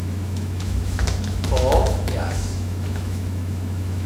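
A fencing exchange: a scatter of sharp taps and clicks from footwork and blades, over a steady low hum. A short vocal sound comes about two seconds in.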